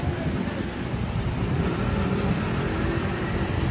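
City street traffic: a car engine running as vehicles pass, over a steady wash of road noise.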